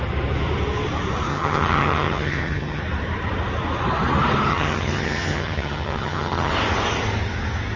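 Street traffic: a steady low rumble of road noise, with vehicles swelling past about one and a half, four and a half and six and a half seconds in.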